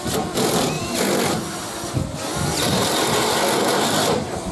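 Power drill running in three bursts, two short and then a longer one of about a second and a half, as it drives fixing screws into the steel roof sheets.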